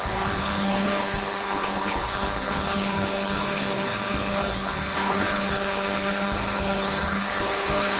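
Chainsaw engine running steadily at an even speed, a constant buzzing drone.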